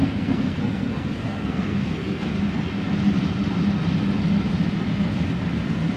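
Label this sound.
steam train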